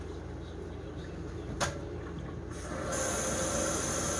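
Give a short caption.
A few light knocks.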